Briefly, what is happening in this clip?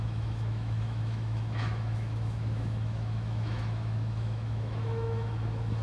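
Steady low engine drone, unchanging throughout.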